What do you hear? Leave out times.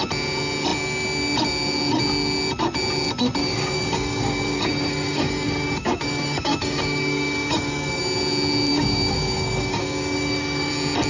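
3D printer's stepper motors whining through print moves. The steady tones change from one move to the next.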